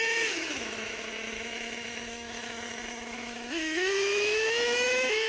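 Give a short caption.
Small nitro glow engine of a radio-controlled truck running at high revs.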